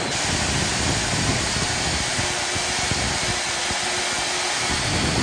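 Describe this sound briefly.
Milwaukee portable bandsaw (portaband) starting at once and running loudly and steadily as its blade cuts through a clamped helix of 304 stainless steel bar, with a steady high whine over the cutting noise.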